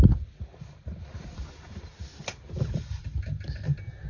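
A 2D preheat fluorescent lamp fixture being powered up. There is a low thump at the start, then low handling rumble, and a single sharp click about two and a half seconds in as the lamp starts and lights.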